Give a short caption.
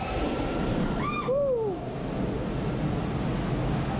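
Rushing, splashing water and an inflatable raft sliding at speed down a water-slide tube, with rushing air on the microphone.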